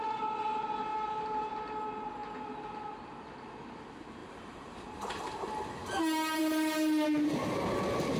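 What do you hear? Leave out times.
Indian Railways EMU local train sounding its air horn as it approaches.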